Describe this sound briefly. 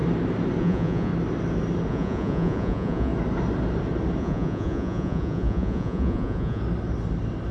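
New York City subway A train pulling out of an underground station.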